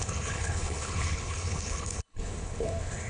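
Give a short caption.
Roughly chopped onions sizzling in hot ghee in an aluminium pot, the first light fry. A wooden spoon knocks and scrapes against the pot's side in runs of quick taps as they are stirred.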